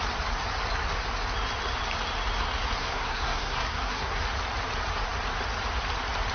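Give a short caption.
A steady, even hiss like rain, with a low rumble underneath and no change in level.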